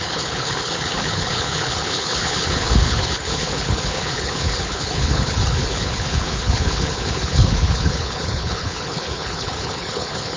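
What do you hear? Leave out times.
Wind buffeting an outdoor microphone.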